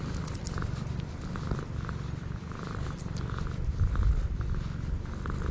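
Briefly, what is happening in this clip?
A cat purring steadily as its chin and cheek are scratched, a low continuous rumble that rises and falls with its breathing.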